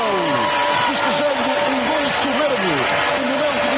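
A man's commentary voice over steady stadium crowd noise.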